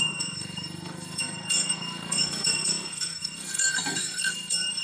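A small motorcycle engine running steadily as it moves off, stopping abruptly about three seconds in. Scattered clicks and short high chirps follow.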